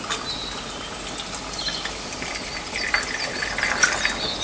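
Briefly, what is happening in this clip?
Clicks and light clatter of a stainless steel mesh grill rack being set on a gas camping stove, over a steady background hum.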